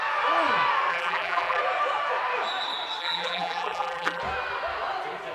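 Several men shouting at once as a goal-mouth chance ends. The shouting starts suddenly and loud, then slowly fades. A short, high referee's whistle blast sounds about two and a half seconds in.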